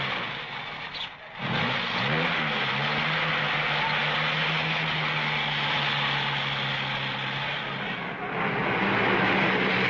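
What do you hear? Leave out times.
Engine of a 1950s single-seat Grand Prix racing car running at low revs as it moves off.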